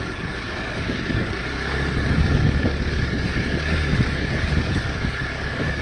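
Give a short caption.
Hero Xpulse 200 motorcycle's single-cylinder engine running while riding off-road, with wind on the microphone.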